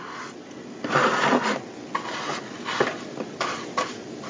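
Paintbrush rubbing paint onto the edge of an oatmeal canister: a faint longer brushing stroke about a second in, then several short strokes.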